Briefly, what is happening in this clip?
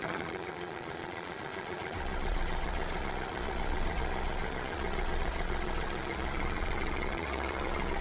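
Tractor engine sound running steadily.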